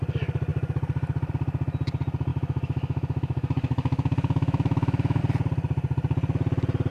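ATV engine idling steadily with an even pulsing beat.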